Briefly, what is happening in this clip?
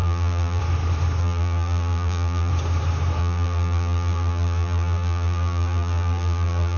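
A tugboat's diesel engines run steadily under way, heard inside the wheelhouse as a deep, even drone with a fainter steady higher hum above it.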